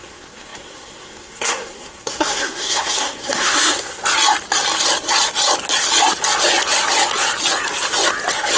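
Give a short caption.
A long-handled ladle stirring and scraping thick halwa in a large kadai.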